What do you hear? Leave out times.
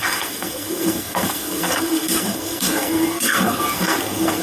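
Steel spatula scraping and clicking against a black kadai as a thick curry paste is stirred over the flame, over a soft sizzle.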